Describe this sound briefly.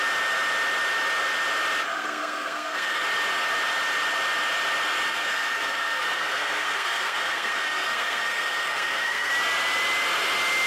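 Columbo 5 hp three-phase router spindle running at high speed on an inverter drive: a steady high whine over the loud rush of its cooling fan.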